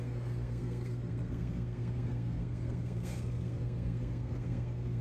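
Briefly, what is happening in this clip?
A loud, steady low mechanical hum with a stack of even overtones, unchanging in pitch throughout.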